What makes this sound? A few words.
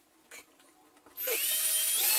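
cordless drill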